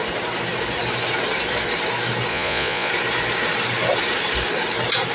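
Fresh spinach sizzling steadily in a hot stainless-steel pan as it wilts down, stirred with a silicone spatula, with one light click near the end.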